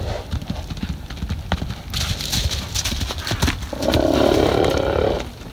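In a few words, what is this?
horse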